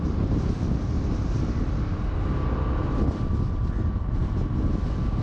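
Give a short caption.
Wind buffeting the microphone of a moving motorcycle, heavy and steady, with the bike's engine and road noise underneath.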